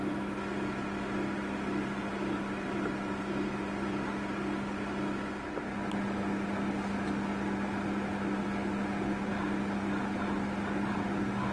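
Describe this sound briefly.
Steady mechanical hum of a running kitchen appliance, with a couple of sharp clicks.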